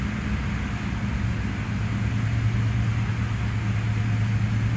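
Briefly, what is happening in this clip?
Steady low mechanical hum of a running motor, with a rushing rumble of wind noise underneath.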